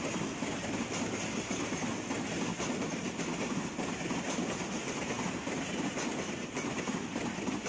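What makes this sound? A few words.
train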